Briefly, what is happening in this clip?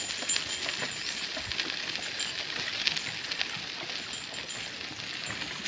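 A team of goats pulling a small wooden cart along a dirt road: many quick, light hoof clicks over the cart's steady rolling noise.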